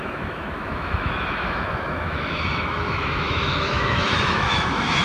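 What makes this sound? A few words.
jet aircraft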